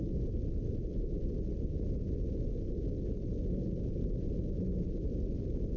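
Underwater hydrophone recording of a baleen whale: a loud, deep, noisy sound with nothing above the low range, and a faint low moan-like tone about three to five seconds in.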